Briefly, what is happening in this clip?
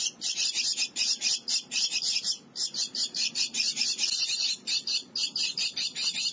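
Javan myna chick begging.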